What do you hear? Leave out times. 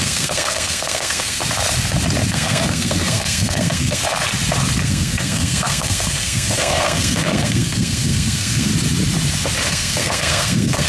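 Small shellfish in their shells being stirred with a metal spatula in a frying pan on a portable gas stove. The shells clatter and scrape against the pan in a rapid, uneven stream of clicks over a steady sizzle.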